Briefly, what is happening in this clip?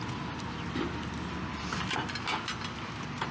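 Electrical wires being handled and pulled through a compressor terminal box.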